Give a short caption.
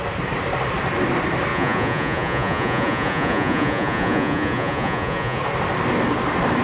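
Tokyu 5000 series electric commuter train running past at speed.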